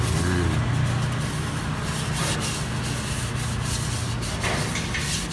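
Hand and cloth rubbing and scraping on a plastic air cleaner housing as it is wiped clean of dust and its lid handled, with small clicks of plastic.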